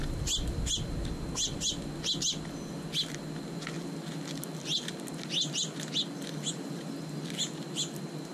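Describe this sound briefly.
Small songbirds chirping in rapid runs of short, high chirps, with pauses between the runs.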